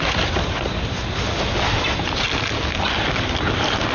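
Crinkling and rustling of MRE ration packaging, foil-laminate pouches and paper packets, handled by hand: a run of irregular crackly rustles.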